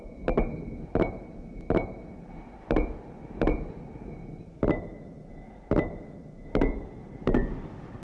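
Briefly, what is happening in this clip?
Giant stone slabs toppling one after another like dominoes, each landing with a heavy thud.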